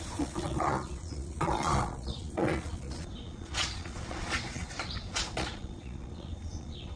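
Several separate knocks and clatters of dishes being handled on a kitchen counter, the loudest nearly two and a half seconds in; faint bird chirps come in over the last second or so.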